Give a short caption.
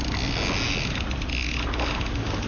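Jet ski engine running under way, mixed with wind buffeting the microphone and water rushing past the hull.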